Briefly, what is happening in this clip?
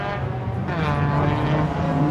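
Rallycross cars racing on the circuit, their engines revving hard and dropping back with each gear change and corner, the pitch rising and falling again and again.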